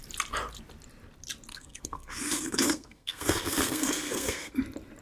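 Close-miked, wet slurping and chewing of fettuccine noodles in meat sauce. The slurping is loudest from about two and a half to four and a half seconds in.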